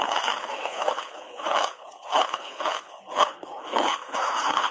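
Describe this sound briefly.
Crunching of a big bite of ice coated in matcha powder.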